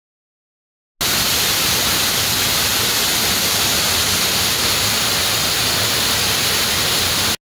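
Todtnau waterfall rushing: a steady hiss of falling water that cuts in suddenly about half a second in and cuts off suddenly near the end.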